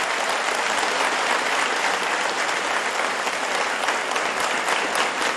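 Audience applauding steadily, a dense wash of many hands clapping at the end of a speech.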